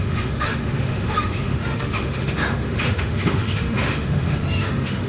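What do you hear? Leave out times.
Steady rumble of a moving vehicle heard from inside the cabin, with frequent small rattles and clicks throughout.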